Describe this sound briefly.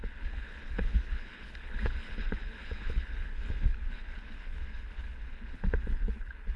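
Wind buffeting the microphone of a camera mounted on a mountain bike descending a dirt singletrack, a continuous low rumble, with frequent sharp clicks and knocks from the bike rattling over the rough trail.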